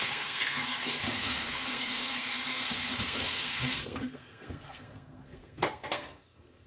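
Bathroom sink faucet running, starting at once and shut off about four seconds in, followed by two brief, quieter sounds shortly after.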